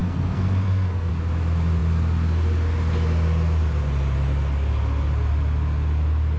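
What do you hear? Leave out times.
Road traffic with a large vehicle engine giving a loud, low, steady drone, its pitch shifting a little now and then.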